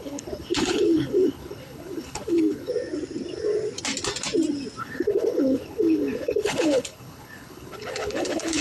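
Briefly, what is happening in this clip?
A flock of Teddy pigeons cooing continuously, many birds overlapping, with several short bursts of wing flapping.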